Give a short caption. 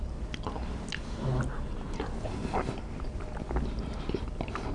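Close-miked chewing of soft macaroni and cheese, with wet mouth sounds and a scattering of short, sharp clicks.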